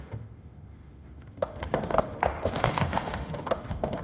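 Plastic sport-stacking cups clattering in a rapid run of quick sharp clacks as a stacker builds and collapses pyramids at speed on the mat, starting about one and a half seconds in. A single tap comes just after the start.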